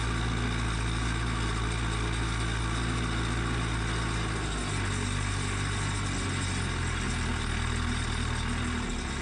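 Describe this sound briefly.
Ursus 1014's four-cylinder turbocharged Martin Z 8002.12 diesel (4.56 litres) running steadily under the load of a disc harrow in stubble.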